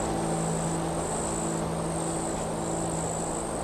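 Crickets chirping in a high trill that breaks off and starts again every second or so, over a low held piano note dying away.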